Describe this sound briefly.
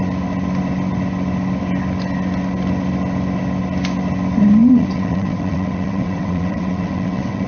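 A steady low background hum with a faint higher whine above it, like mains or appliance hum.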